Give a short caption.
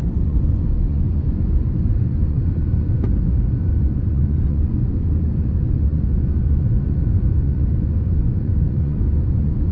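Steady low roar of an airliner cabin on its descent, the engines and the airflow over the fuselage heard from a window seat. Faint steady whining tones sit over the roar.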